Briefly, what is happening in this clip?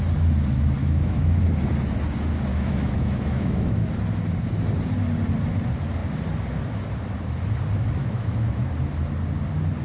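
Jet boat engine running with a low, steady drone that slowly fades as the boat moves away, over the rush of river rapids.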